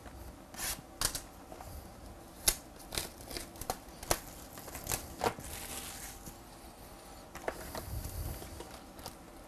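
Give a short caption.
Clear plastic shrink wrap being torn and crinkled off a sealed box of trading cards: a quick run of sharp crackles and rips.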